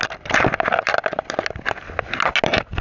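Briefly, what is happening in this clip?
Dense, irregular crackling, clicking and scraping heard underwater through a GoPro housing, as a crab clambers over the crab net's wire mesh and picks at the bait close to the camera.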